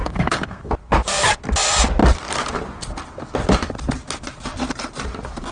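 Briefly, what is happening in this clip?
Irregular plastic clicks and knocks with rustling as hands work a Nerf HyperFire toy blaster: D batteries fitted into its stock, foam darts tipped from a plastic bag onto a wooden table and pushed into the drum magazine.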